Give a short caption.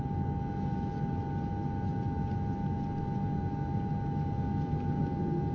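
A steady high hum of two close pitches, held without change, over a low rumbling noise.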